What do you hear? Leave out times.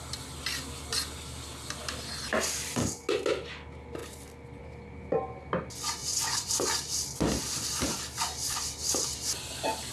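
Pastry kitchen work with metal utensils and stainless steel: a palette knife scraping and tapping as chocolate ganache is spread in a stainless steel cake frame, and sharp clinks and scraping against stainless steel mixing bowls, over a steady background hum.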